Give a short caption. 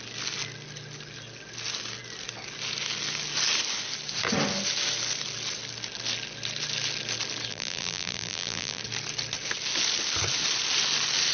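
Thin disposable plastic gloves crinkling and rustling in stretches as gloved hands turn and rub a hard-boiled egg.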